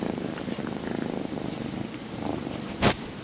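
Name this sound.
cat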